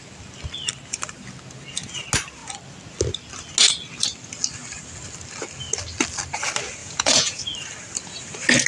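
Disposable diaper being fastened on a baby monkey: faint rustling of the diaper's plastic backing and tape tabs, broken by a few sharp crackles, the loudest about two, three and a half and six and a half seconds in. A few faint short high chirps sound between them.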